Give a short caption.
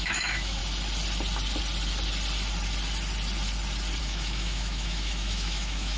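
Onion and spice masala sizzling steadily in oil in a nonstick pan as it is stirred with a spatula, over a steady low hum.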